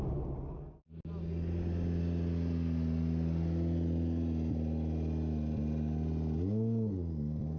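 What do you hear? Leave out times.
A rally car's engine runs loud.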